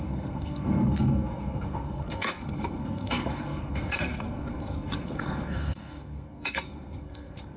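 Instant noodles being slurped and chewed, with a few sharp clicks of wooden chopsticks against a ceramic bowl as the noodles are stirred.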